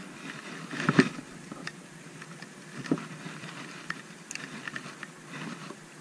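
Close handling noise from a spinning rod and reel: scattered clicks and knocks, the loudest about a second in and another about three seconds in, over a light rustle of gloves and clothing.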